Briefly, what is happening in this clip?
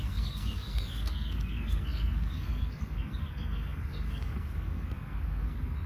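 A small songbird twittering.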